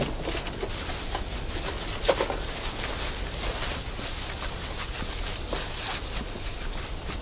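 Soft footsteps and rustling of several people walking off through grass, over a low steady rumble of outdoor ambience.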